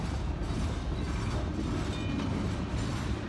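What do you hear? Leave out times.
Cars of a very slow CSX freight train rolling past close by: a steady, low-pitched sound of wheels on rail that keeps an even level throughout.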